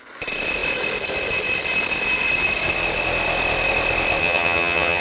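Bosch rotary hammer driving a new 5-inch carbide-tooth core bit through a concrete slab, with a dust-extraction vacuum on the drilling shroud. It starts about half a second in and runs steadily with a high whine.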